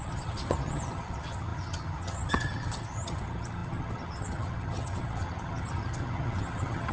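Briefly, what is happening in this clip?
Tennis ball struck by rackets during a doubles rally.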